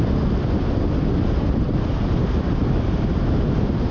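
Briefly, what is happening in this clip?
Steady road and wind noise of a car driving along a multi-lane road: tyre rumble on asphalt and air rushing past, even throughout with no distinct events.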